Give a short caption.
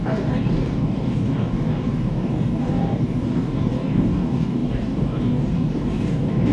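Interior of a Metro-North Comet V commuter coach rolling along: a steady, dense low rumble of the moving car with scattered clicks and knocks from the running gear.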